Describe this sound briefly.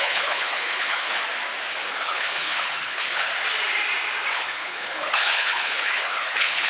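Ice hockey rink sound: overlapping voices of spectators and players calling out, echoing in a large indoor arena.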